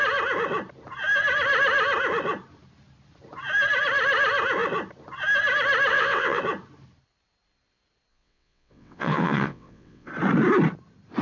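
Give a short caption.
Horse whinnying.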